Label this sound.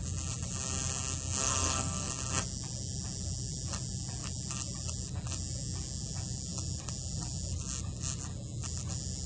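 electric spark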